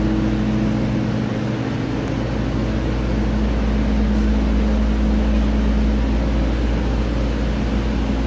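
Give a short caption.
Steady mechanical hum.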